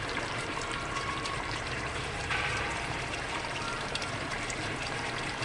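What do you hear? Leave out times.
Meat stew boiling in an open aluminium pressure-cooker pot on an induction hob, a steady bubbling and crackling, with the lid off so the liquid reduces.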